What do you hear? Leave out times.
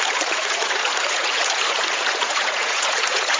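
Water trickling steadily in a nano reef aquarium, a continuous even splashing hiss with no breaks.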